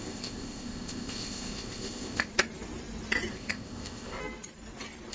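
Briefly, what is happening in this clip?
Ghee-fried cashews and raisins tipped from a small metal pan into a kadai of sweet pongal.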